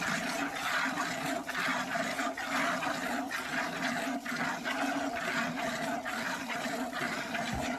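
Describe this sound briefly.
A buffalo being milked by hand.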